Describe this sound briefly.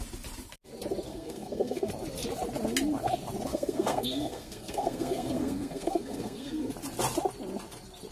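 Several domestic pigeons cooing.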